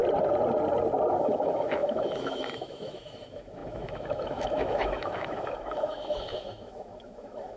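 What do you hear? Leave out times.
Scuba diver breathing through a regulator underwater.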